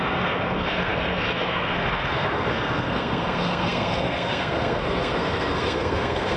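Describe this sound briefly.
Jet airliner engines, loud and steady, with a faint steady hum low down.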